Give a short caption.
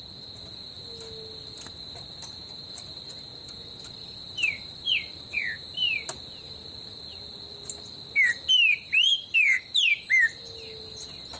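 Green-winged saltator (trinca-ferro) singing.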